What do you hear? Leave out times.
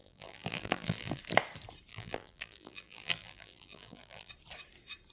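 Ferret crunching dry kibble off a glass plate close to the microphone.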